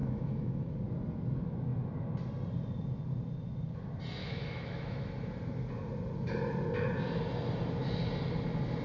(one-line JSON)
{"title": "construction fence in the wind, Vienna", "date": "2011-08-10 11:50:00", "description": "contact mics on a construction fence", "latitude": "48.22", "longitude": "16.40", "altitude": "158", "timezone": "Europe/Vienna"}